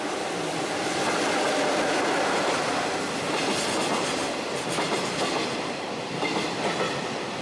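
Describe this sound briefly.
Container freight train hauled by an EF66 electric locomotive rolling past.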